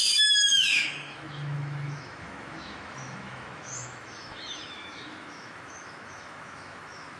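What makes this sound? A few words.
caracara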